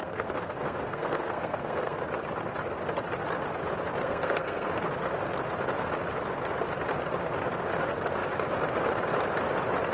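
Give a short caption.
Gentle rain falling steadily on a window pane: an even hiss with faint ticks of single drops.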